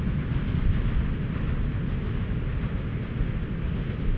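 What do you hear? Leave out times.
SM42 diesel-electric shunting locomotive hauling a train of loaded open wagons away, a steady rumble of engine and rolling wheels that slowly fades as it moves off.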